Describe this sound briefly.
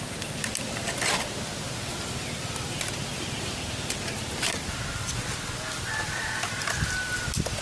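Sparse light clicks and knocks of a bamboo hoop and wooden stakes being handled and tied with fibre cord.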